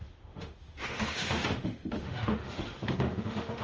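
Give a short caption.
Phillips screwdriver working the screws that hold the trip unit in a three-pole moulded case circuit breaker, with scraping, rubbing and short clicks and knocks of the tool and the plastic breaker case being handled on the bench.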